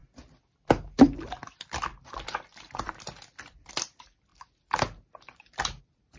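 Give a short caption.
Clear slime made from aloe soothing gel being stretched, folded and pressed by hand, giving a quick, irregular run of sharp clicks and pops.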